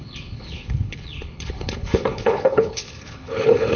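Sharp metallic clinks and knocks from about two seconds in, loudest near the end, as a long square steel tube is handled and laid across a small wooden stool. Short, high, falling chirps of chicks peep in the first second or so.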